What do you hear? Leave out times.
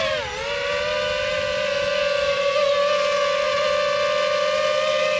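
DJI FPV drone on Master Airscrew Ludicrous propellers, its motors giving a loud, high-pitched whine as it lifts off and flies away down the field.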